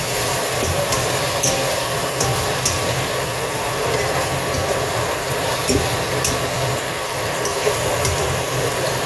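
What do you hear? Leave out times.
Garlic and shrimp sizzling in hot oil in a wok.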